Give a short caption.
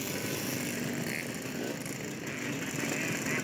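Many small motorcycle engines running together as a stream of bikes rides slowly past, a dense rapid chatter with pitches rising and falling as riders rev.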